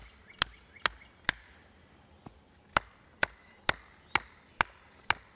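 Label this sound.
tent stake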